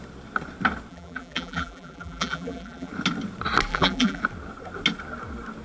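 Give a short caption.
Irregular sharp knocks and thuds of a wooden club striking a freshly landed small tuna and the fish thrashing against the boat's deck.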